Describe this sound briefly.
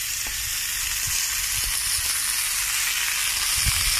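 Burger patty with melted cheese, onions and mushrooms sizzling in a black steel pan over a wood fire: a steady frying hiss.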